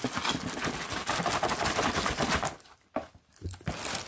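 Paper and plastic wrapping rustling and crinkling in the hands as a small wrapped package is handled and pulled open: a dense run of crackles, a short lull with a single tap about three seconds in, then more rustling.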